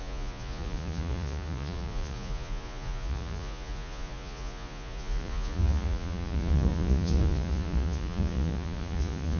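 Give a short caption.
Steady rain with rolling thunder.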